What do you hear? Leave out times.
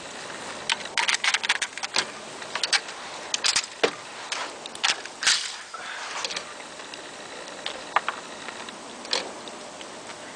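Scattered sharp clicks and clacks of a scoped rifle being handled on a shooting bench, with two stretches of rustling in between.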